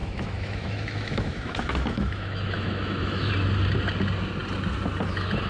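Fishing kayak under way: a steady low hum from the moving boat, with scattered knocks and clicks from gear against the plastic hull.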